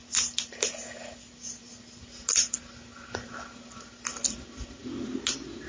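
A thin tacky replacement grip being wrapped by hand around a tennis racquet handle: a few sharp clicks, the loudest right at the start and about two seconds in, then lighter ticks and faint rustling as the strip is pulled and pressed onto the handle.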